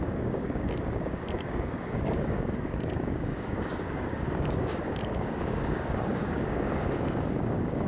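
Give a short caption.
Wind buffeting a phone's microphone, a loud, steady, gusting rush, with a few faint clicks.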